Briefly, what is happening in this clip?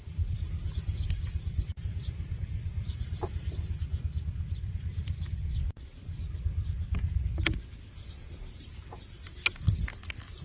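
Wind buffeting the microphone.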